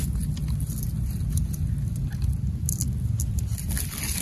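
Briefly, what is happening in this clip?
Scattered crackles and rustles of dry brush and reeds being pushed through on a frozen pond bank, with a few crunches, over a low steady rumble.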